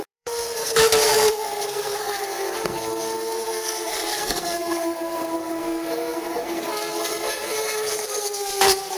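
Turismo Carretera race car engines running at high revs around the circuit, a continuous drone whose pitch drifts slowly as the cars move. There is a louder burst about half a second in and again near the end, when a car passes close.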